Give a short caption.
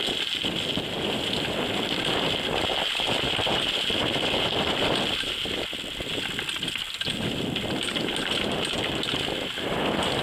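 Mountain bike descending a rough downhill trail, heard from a helmet camera: the bike clattering and rattling over roots and ruts, tyres on dirt, with the rear hub's freewheel ticking, and many small knocks throughout.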